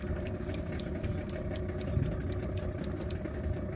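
Boat engine running steadily at low revs, with a light, regular ticking about three to four times a second.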